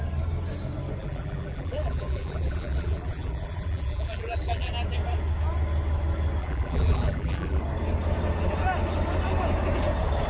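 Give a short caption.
Small motorboat's engine running with a steady low drone, with voices in the background.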